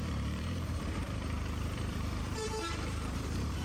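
Benelli 302S's parallel-twin engine running at low revs as the bike rolls slowly. A short horn toot sounds about two and a half seconds in.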